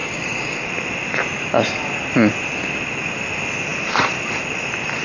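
Night insect chorus, crickets trilling steadily at a high pitch. Two brief falling voice sounds come about two seconds in, and a sharp click near four seconds.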